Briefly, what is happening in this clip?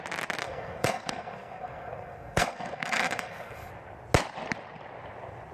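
Red Rhino 'Widow's Kiss' 200-gram 25-shot firework cake firing shot after shot.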